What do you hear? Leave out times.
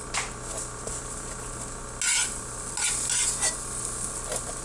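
Butter sizzling in a metal skillet as halved sub rolls toast.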